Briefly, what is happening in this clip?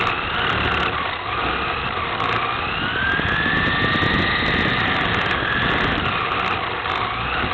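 Onboard sound of a Team Associated TC4 1/10-scale RC touring car racing: its electric motor and gears whine, gliding up and down in pitch with speed, over a steady rush of drivetrain and tyre noise.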